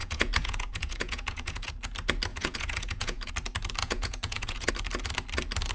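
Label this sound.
computer keyboard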